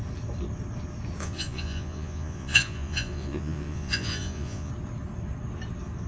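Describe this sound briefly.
Cutlery clinking against a plate or food container several times while eating.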